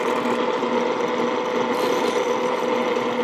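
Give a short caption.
Drill press running with a steady hum, spindle speed turned up for a small drill bit that is drilling into a blind dowel pin.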